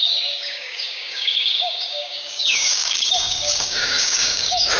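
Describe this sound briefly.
Birdsong fading in from silence: several birds chirping and calling.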